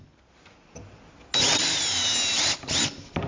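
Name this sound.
cordless drill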